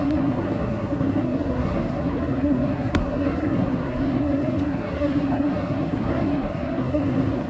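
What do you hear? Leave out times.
Small electric motor of a rotating display turntable running with a steady hum and constant noise.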